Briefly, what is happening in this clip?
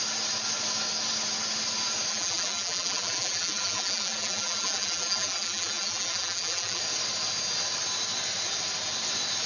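AMIX PT-100 horizontal band sawmill running with no log in it: its electric drive motor and band blade make a steady hiss with a faint, even whine.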